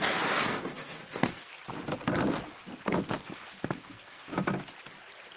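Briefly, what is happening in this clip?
A canoe being flipped upright and hauled through a shallow, rocky creek.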